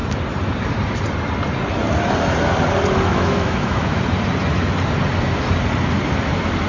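Steady low rumble of motor vehicles in street traffic, swelling slightly about two seconds in as a vehicle passes.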